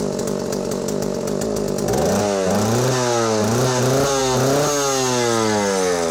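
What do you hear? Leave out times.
Vintage JoBu L6 56cc two-stroke chainsaw restarted warm.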